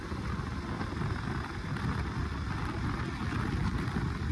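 Wind rushing and buffeting over the microphone of a motorcycle rider at highway speed, with the KTM RC 200's engine and road noise underneath.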